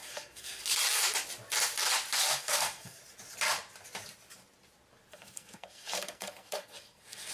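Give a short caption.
Roll of green adhesive tape being pulled off and wrapped around a wooden frame's edge.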